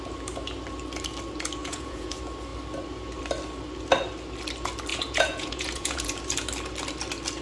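Wire balloon whisk beating a liquid egg, milk and sweetened condensed milk mixture in a glass mixing bowl: quiet, quick ticking of the wires against the glass, with a sharper clink a little past three and a half seconds in and another about a second later.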